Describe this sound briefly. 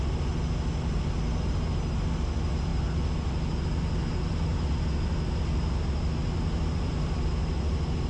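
Helicopter in flight: a loud, steady drone of rotor and turbine with a thin high whine running through it.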